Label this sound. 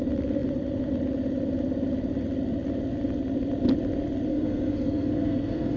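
motorcycle engine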